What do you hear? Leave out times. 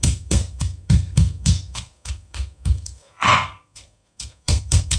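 Granite mortar and stone pestle pounding red chillies and garlic.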